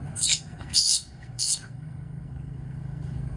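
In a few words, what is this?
monkey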